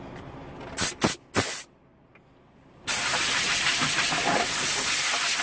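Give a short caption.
Compressed-air blow gun in a truck cab hissing.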